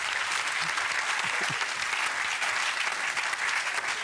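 Studio audience clapping steadily, many hands at once in a dense, even applause.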